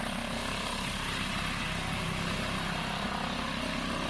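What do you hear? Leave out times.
Airbus ACH145 (five-blade H145 D3) helicopter in a steady low hover: twin turboshaft engines, five-blade main rotor and Fenestron shrouded tail rotor running at a constant pitch.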